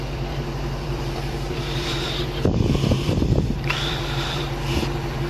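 Steady low hum of an idling vehicle, with a burst of clothing scuffing against the body-worn camera's microphone about two and a half seconds in as the camera shifts.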